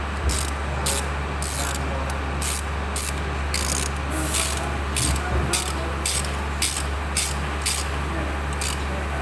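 Ratchet wrench on a socket extension working the timing-belt tensioner bolt: short bursts of ratchet clicking, about one to two a second and irregular, over a steady low hum.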